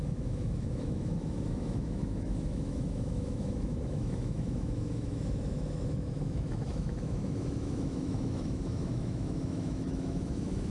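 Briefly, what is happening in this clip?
Motorcycle engine running steadily at riding speed, its pitch drifting only slightly, over a constant low rumble.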